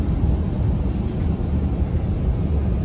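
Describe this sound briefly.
Cabin noise inside a moving city bus.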